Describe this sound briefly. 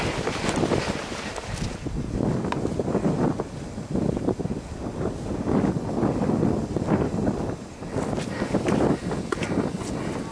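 Wind on a handheld camera's microphone, with irregular footsteps, rustling and knocks from walking through long grass and climbing over a stile at a stone wall.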